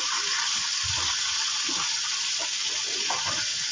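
Tilapia pieces frying in hot oil in an iron karahi: a steady sizzling hiss, with faint short scrapes as a spatula lifts the fried pieces out.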